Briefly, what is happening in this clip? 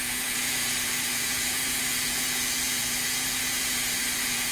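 Steady hiss of blowing air from soldering bench equipment over a low hum while a capacitor is soldered onto a laptop logic board.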